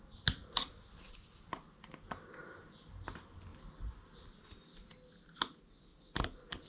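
Small screwdriver tip clicking and scraping against a Brembo 16x18 brake master cylinder while prying out its rubber cover seal: a scatter of sharp light clicks, the two loudest close together near the start.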